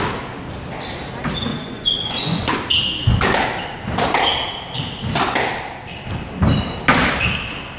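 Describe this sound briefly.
A squash rally.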